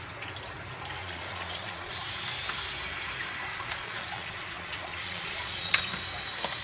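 A pot of water at a steady boil, bubbling around pieces of beef pizzle, lemongrass and ginger being parboiled. A single sharp click about five and a half seconds in.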